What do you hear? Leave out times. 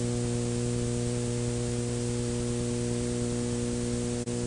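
Steady electrical mains hum with a stack of even overtones, over a constant background hiss, with no program sound.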